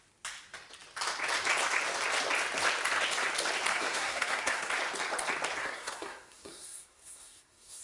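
Audience applauding: a few scattered claps about half a second in, then dense applause for about five seconds that dies away.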